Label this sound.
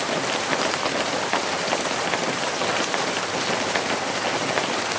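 rain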